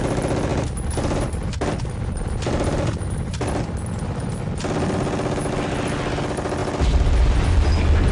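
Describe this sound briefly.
German MG42 machine gun firing very rapidly from a bunker in several bursts with short breaks, a fast buzzing rattle of shots, in a war film's battle soundtrack.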